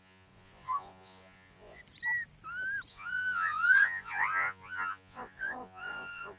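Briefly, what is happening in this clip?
One-week-old puppies whimpering and squealing.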